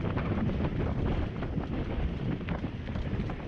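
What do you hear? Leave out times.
Mountain bike running fast down a dry dirt singletrack, heard from a camera mounted on the bike: loud wind buffeting the microphone and tyres rumbling over the ground, with constant rattling knocks from the bike over bumps.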